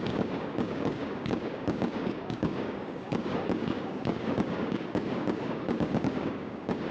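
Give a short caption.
Fireworks display.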